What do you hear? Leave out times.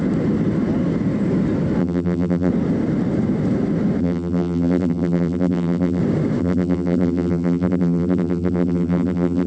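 Jet airliner cabin noise heard from a window seat over the wing while climbing out: a dense, steady rumble of engines and airflow.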